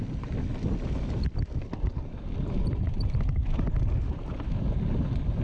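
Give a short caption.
Wind buffeting the microphone over the mountain bike's tires rolling fast on a dirt trail, with frequent knocks and rattles from the bike on the rough ground.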